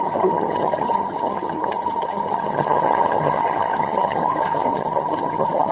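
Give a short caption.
Underwater reef ambience: a steady, dense crackling with a constant high tone running under it.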